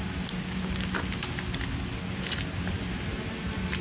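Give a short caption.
Scattered light ticks and crackles of chrome vinyl wrap film being handled and pressed by hand over a truck grille emblem.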